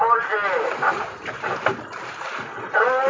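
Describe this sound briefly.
Voices speaking in three short spells, with quieter gaps between them.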